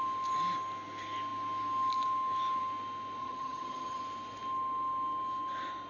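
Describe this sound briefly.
Emergency Alert System attention signal: a single steady tone just above 1 kHz, played through a television's speaker into a room.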